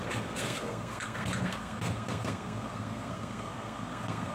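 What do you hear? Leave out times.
Metal parts of a carbon brush holder assembly knocking and clacking against a steel workbench as it is lifted and turned by hand.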